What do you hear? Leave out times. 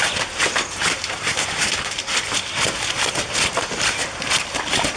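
Wet net bag holding a large tambacu rustling and slapping as it is carried: a fast, irregular run of crackling clicks.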